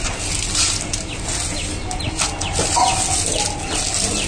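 Ripe palm fruit (taal) pulp being squeezed and kneaded by hand in a steel bowl to work it free of the fibres: a steady wet squelching and rustling with many small clicks.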